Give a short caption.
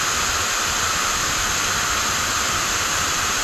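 Loud, steady hiss of recording noise that does not change.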